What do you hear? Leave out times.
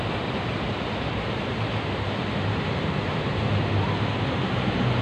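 Heavy rain: a steady rushing hiss of downpour and running water.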